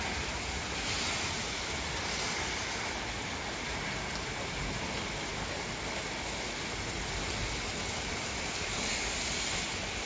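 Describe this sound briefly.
Steady heavy rain pouring down, an even hiss of rain on the ground.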